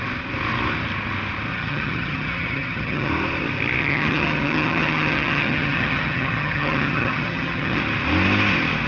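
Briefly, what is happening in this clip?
Racing quad (ATV) engine revving up and down again and again, over a rushing noise.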